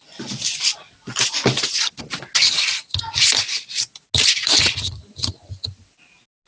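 Irregular rustling and scraping handling noise close to the microphone, as of things being moved or handled. It stops about a second and a half before the end.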